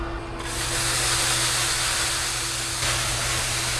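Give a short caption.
Kitchen handling: a stainless mesh strainer clinking against a glass measuring cup and water sloshing as dried anchovies are soaked to draw out their salt.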